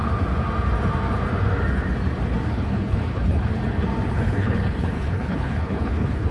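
City street noise: a steady low rumble of passing traffic.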